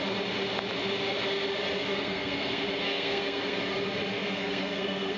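Queensland Rail suburban electric multiple unit passing, a steady hum over running noise from the wheels on the track.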